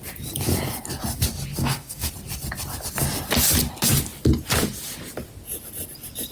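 Pencil drawing lines on a sheet of paper in short strokes, with the paper rustling as it is moved near the start; the loudest strokes come about three and a half seconds in.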